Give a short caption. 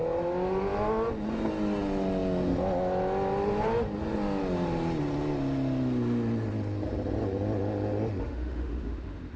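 Superbike's inline-four engine under way, its revs climbing and dropping again and again as the rider accelerates, changes gear and rolls off the throttle.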